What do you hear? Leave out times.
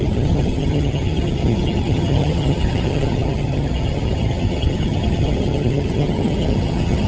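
Scania K230UB bus engine, rough-sounding, and its ZF Ecomat automatic gearbox heard from inside the saloon, with a steady low rumble.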